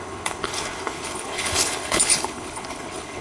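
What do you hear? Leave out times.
Dogs gnawing and tugging at a small dead tree's bark and branches: faint, scattered crunches and twig snaps.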